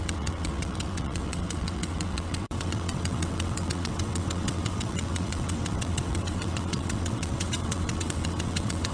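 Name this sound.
backup alarm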